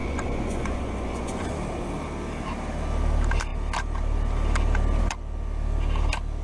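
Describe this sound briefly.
Carrier Comfort Series heat pump outdoor units running in heat mode: a steady hum of compressors and condenser fans.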